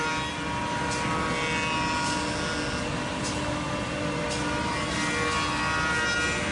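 Woodworking machinery running in a steady hum and whine, led by a CNC tenon milling machine's spindle motors, with a sharp wooden clack about once a second.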